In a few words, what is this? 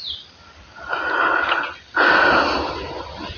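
breathing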